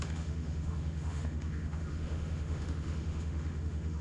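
Outboard motor idling steadily, a low, fast, even throb.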